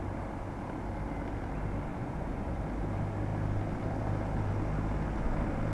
Berlin: Vermessungspunkt Maybachufer / Bürknerstraße - Klangvermessung Kreuzkölln ::: 20.03.2011 ::: 04:31
Berlin, Germany